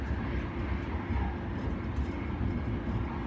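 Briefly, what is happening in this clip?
Gautrain Bombardier Electrostar electric train heard from inside the carriage while running at speed: a steady low rumble of wheels on rails, with a constant hum.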